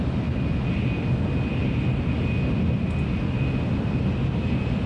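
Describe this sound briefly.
An N700S Shinkansen running, heard from inside the passenger car: a steady low rumble and rush with a thin high whine that slowly rises in pitch.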